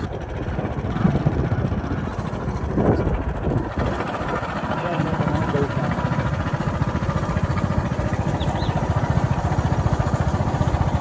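Motorcycle engine running steadily while riding along a road, with wind noise over the microphone.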